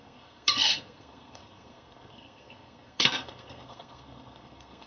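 Cooking utensil clattering against a pan twice, about two and a half seconds apart, as stir-fried water spinach is stirred at the end of cooking.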